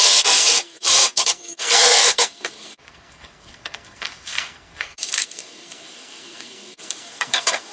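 Cordless drill running in three short bursts, driving screws into the clamped pine boards, followed by quieter handling of the wood with a few light clicks and knocks.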